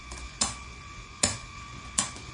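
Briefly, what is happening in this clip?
Ratchet mechanism of a 19 mm Craftsman V-Series 72-tooth reversible ratcheting combination wrench clicking as a test machine turns it under a backdrag pull.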